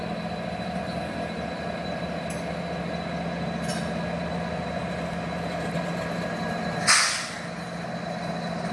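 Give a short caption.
Diesel freight locomotives passing close by: a steady low engine drone over wheel and rail noise.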